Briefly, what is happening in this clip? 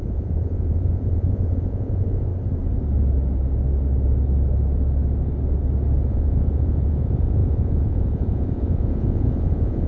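Road and engine noise of a moving car, a steady low rumble whose pitch shifts slightly now and then, with a few faint clicks.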